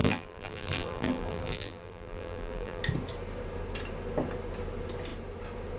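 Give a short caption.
Hand tools and metal parts clinking and knocking on a workbench as a chainsaw is turned over and handled, a scatter of sharp clicks over a steady faint hum.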